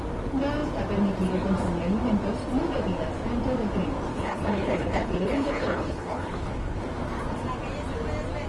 Soundscapes > Urban
Announcement to passengers that consuming food or beverages on the train is not permitted. This is the light urban train system in Guadalajara, México.